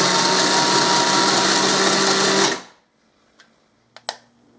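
Cheap battery-powered one-handed mini chainsaw running unloaded with its chain cover removed, a steady motor-and-chain whine with the sprocket turning at about 2200 RPM; it stops about three seconds in. A few light clicks follow.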